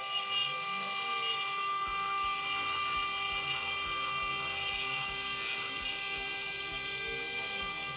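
A 6040 CNC router's spindle whining steadily as a small end mill cuts a curved contour into a metal plate, with lower motor tones that rise and fall in pitch as the machine traces the arc.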